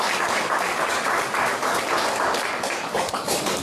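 Congregation applauding: a dense, irregular patter of many hands clapping, which eases off near the end.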